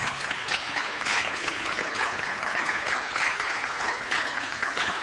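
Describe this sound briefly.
Audience applauding.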